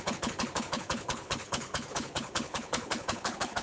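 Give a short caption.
Lanz Bulldog tractor's single-cylinder two-stroke hot-bulb engine running with its rapid, even thump as the tractor pulls away, growing fainter as it moves off.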